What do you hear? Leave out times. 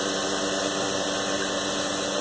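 Blade Chroma quadcopter's four brushless motors and propellers idling steadily on the ground after an automatic low-battery landing, left running to drain the battery flat.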